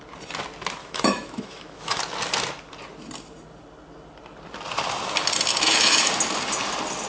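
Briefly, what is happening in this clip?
Dry grain-free cereal rings poured from a plastic bag into a metal bowl, rattling against the metal and each other, with the bag crinkling. It comes in several pours.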